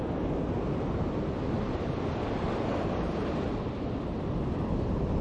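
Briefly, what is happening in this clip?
Ocean surf washing up the beach, a continuous rush of breaking waves and foam, with wind buffeting the microphone.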